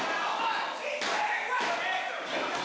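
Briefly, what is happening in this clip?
Wrestlers' bodies hitting the wrestling ring's canvas, several sharp thuds spread through, over continual indistinct shouting voices.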